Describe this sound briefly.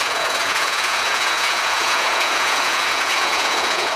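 Mine-train roller coaster cars running along the track, heard from on board.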